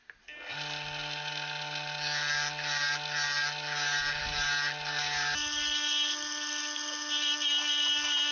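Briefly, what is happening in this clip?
Disc sander made from an INGCO electric water pump motor, running with a steady hum while wood is held against the spinning sandpaper disc, adding a high rasping hiss.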